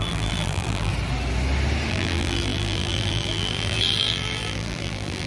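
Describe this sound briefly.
Highway traffic going past, a steady mix of engines and tyre noise with a low rumble.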